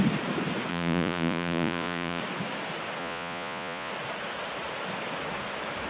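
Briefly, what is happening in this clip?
Small waves breaking and washing onto a flat sandy beach, a steady hiss of surf.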